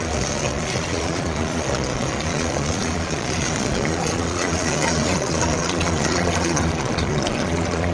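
Watery red drink being stirred with a metal ladle: liquid swishing and sloshing steadily, over a low steady hum.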